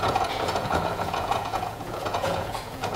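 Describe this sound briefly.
Chopped raw doner meat being squeezed and pressed by gloved hands onto the doner stack.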